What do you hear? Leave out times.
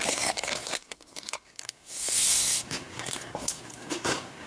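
A steel tape measure being handled among metal parts: scattered clicks and taps.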